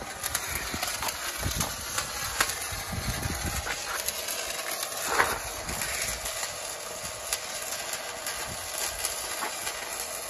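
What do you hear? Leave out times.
Arc welding on a cracked steel wheel loader bucket: a steady, uneven crackle and hiss from the arc.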